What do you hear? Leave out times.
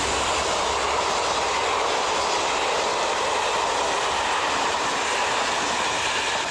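SNCF CC 72000-class diesel locomotive approaching and passing.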